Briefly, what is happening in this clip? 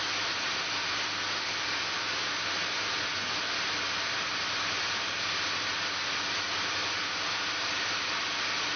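Sawmill band saw and its log-carriage machinery running: a loud, steady, even noise with a constant low hum underneath.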